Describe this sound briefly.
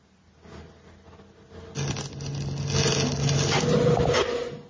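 Stick arc welding: the electrode crackles and sizzles as weld is laid onto a steel gearbox main shaft to build up worn metal.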